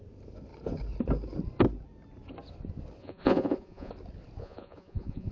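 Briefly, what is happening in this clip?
Knocks and bumps on a small wooden outrigger boat as someone moves about it and handles it.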